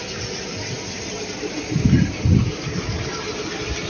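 Steady wash of harbour water and wind. About two seconds in come two short, low rumbles.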